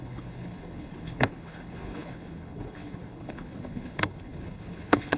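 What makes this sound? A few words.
camera rig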